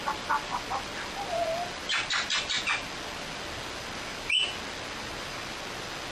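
African grey parrot vocalising. First a quick run of about five short soft notes, then a low note, then about five sharp clicks in rapid succession, and a single high chirp about two seconds later.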